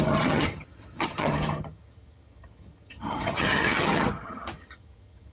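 The front-loading cassette mechanism of a 1984 Philips VR 6520 VHS recorder (a rebadged Panasonic NV-370) draws in a cassette and seats it, in two short runs of mechanical whirring and clunking. About three seconds in, a longer, louder run of whirring and clicks follows as the transport is started from the front-panel buttons.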